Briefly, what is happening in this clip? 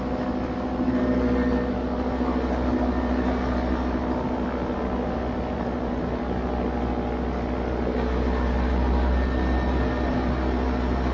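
Paramotor engine and propeller running steadily in flight, an even drone that holds its pitch throughout.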